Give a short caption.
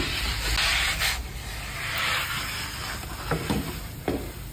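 A metal tray of meatballs, tomatoes and peppers sizzling in a wood-fired oven.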